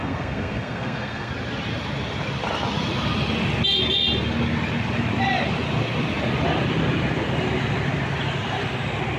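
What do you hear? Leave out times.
Truck engine idling steadily.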